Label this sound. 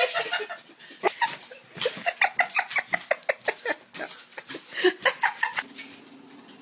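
dog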